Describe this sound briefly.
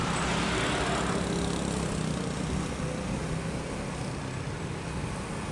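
Road traffic: engines of a truck, buses and motorcycles with a steady low engine drone.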